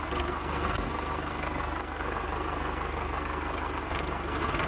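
A motor running steadily, with a fast low chugging under a steady whine.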